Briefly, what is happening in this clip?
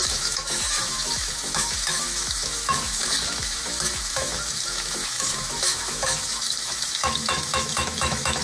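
Diced brown onion frying in hot vegetable oil, sizzling and crackling steadily as a slotted spatula stirs it around the pan.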